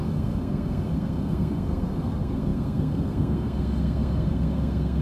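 Steady low rumble of an airliner cabin in the climb: jet engine and airflow noise. Near the end a short high-pitched cry rises over it.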